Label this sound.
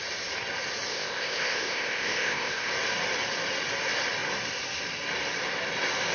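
welding torch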